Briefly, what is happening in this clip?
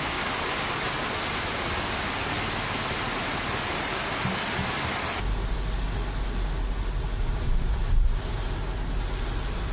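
Heavy rain falling, a dense steady hiss.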